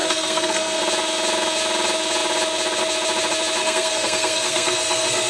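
Tower crane's slewing drive running as the crane turns: a steady whine over a fast mechanical rattle.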